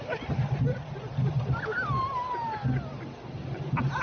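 Roller coaster ride noise: wind buffeting the phone's microphone over the low running noise of the coaster train. There is a laugh near the start, and a long falling tone about two seconds in.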